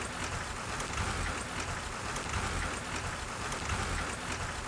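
Wind noise buffeting the microphone over the road noise of a pedal-powered group bike rolling along a street, with faint ticks now and then.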